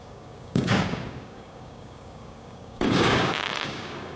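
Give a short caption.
3-inch crackling brocade aerial shell.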